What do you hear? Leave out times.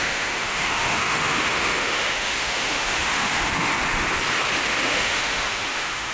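Small sea waves washing up and breaking in foam on a shallow shore.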